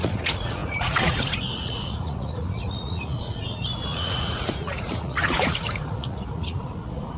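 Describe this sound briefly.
A rowboat under oars.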